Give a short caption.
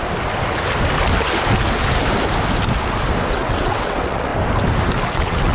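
Rushing whitewater of a river rapid.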